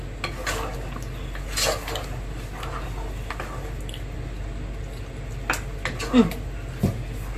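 Wooden spoon stirring thick gravy in a steel pot, with scattered scrapes and light knocks against the pot, over a steady low hum.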